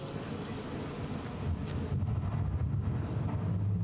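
Crowd murmur, then about two seconds in a deep low rumble from the light show's sound system swells up and holds, overtaking the crowd.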